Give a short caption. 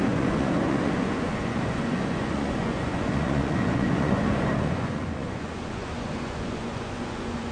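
Jet airliner engines.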